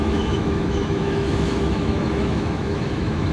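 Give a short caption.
A WAP-5 electric locomotive stands humming steadily.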